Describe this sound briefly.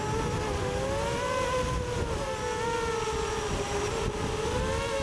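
FPV quadcopter's motors and propellers whining steadily.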